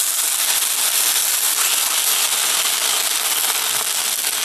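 Cornmeal johnnycake batter sizzling in hot oil as it is ladled onto a cast iron griddle: the sizzle is loudest as the batter first hits, then eases to a steady fry. The griddle is running a little too hot.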